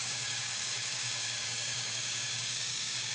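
Cordless drill spinning a General Tools plug/dowel cutter bit as it bores into mesquite wood to cut out a dowel, running at a steady speed.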